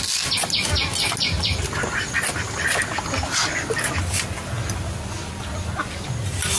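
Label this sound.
vegetable cutting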